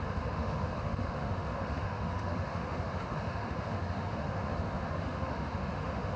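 Steady drone of an engine running, even in level throughout.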